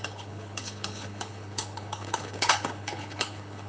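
Metal pans and utensils clinking and knocking on a gas range as short, irregular sharp clicks, busiest about two and a half seconds in, over a steady low hum.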